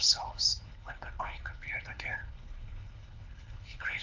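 A man whispering narration, with sharp hissing consonants in the first second and trailing off fainter later, over a steady low background hum.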